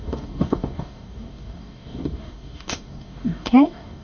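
Light clicks and taps from a clear stamp being pressed and handled on a die-cut card panel, with a sharper click about three seconds in. Near the end comes a short call that rises in pitch, the loudest sound here.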